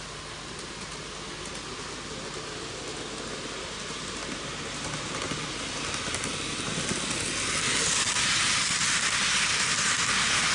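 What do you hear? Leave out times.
Microace N gauge model of the Meitetsu KiHa 8000 series railcar set running on TOMIX superelevated track.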